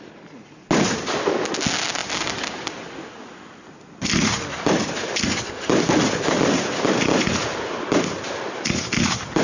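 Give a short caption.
Aerial fireworks display.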